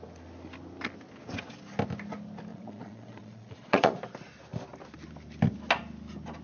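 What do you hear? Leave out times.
Scattered sharp clicks and knocks of a hand nut driver and small metal hose-clamp parts being handled and set down, about ten in all, over a steady low hum.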